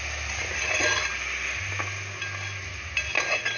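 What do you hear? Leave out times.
Mutton pieces frying and sizzling in oil and spice paste in a metal pot while a slotted metal spoon stirs them.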